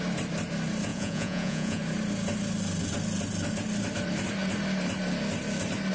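IZh Planeta motorcycle's single-cylinder two-stroke engine, with bored-out cylinder ports, running steadily.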